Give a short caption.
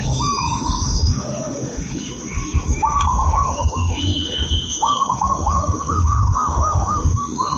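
Birds chirping and calling over and over, with a steady high insect drone underneath and a low rumble beneath it all.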